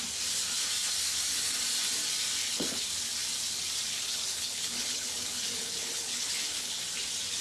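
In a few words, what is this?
frying fish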